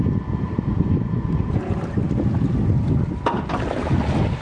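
A small fishing boat under way: wind rumbles on the microphone over the steady whine of the boat's motor. About three and a half seconds in there is a sharp clack, followed by a brief rushing swish as a cast net is thrown out.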